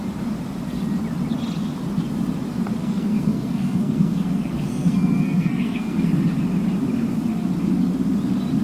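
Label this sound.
ambient noise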